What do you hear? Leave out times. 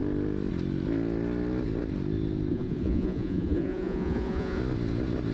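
140 cc four-stroke single-cylinder pit bike engine with a Scalvini racing exhaust, ridden under load, its pitch rising and falling several times as the throttle is opened and eased off. The rider judges its carburation still a little too rich.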